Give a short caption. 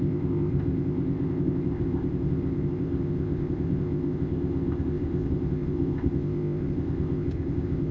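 Steady low rumble of cabin noise inside a Boeing 737-800, the drone of its CFM56-7B engines heard from a window seat.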